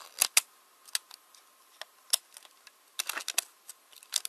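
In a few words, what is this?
laptop connector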